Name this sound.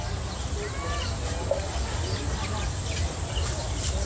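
ambience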